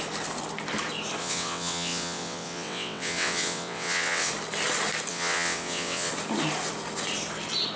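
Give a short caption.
Popcorn rustling and crackling as a hand digs into a plastic bowl and picks out pieces.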